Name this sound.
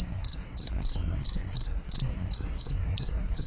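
cricket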